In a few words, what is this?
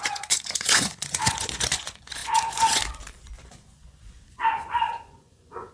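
foil wrapper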